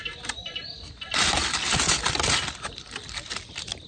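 A hooked fish thrashing and splashing at the water's surface on a set line. There is a dense burst of splashing for about a second, starting a little over a second in, with lighter splashes and rustling before and after it.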